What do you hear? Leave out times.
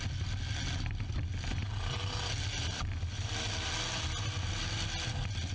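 Demolition derby car's engine running loud and continuously as the car is driven, heard from inside the stripped-out cabin, with brief dips in the noise now and then.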